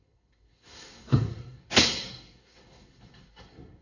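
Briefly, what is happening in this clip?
A series of sharp bangs and knocks.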